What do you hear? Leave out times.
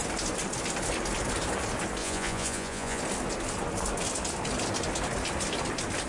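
Steady rain falling, with many small drop hits throughout.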